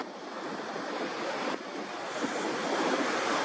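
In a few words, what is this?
jet engine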